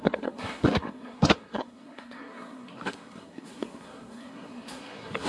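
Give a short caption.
Sharp clicks and knocks from a handheld phone being moved.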